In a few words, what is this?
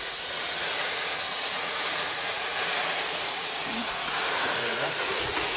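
cutting torch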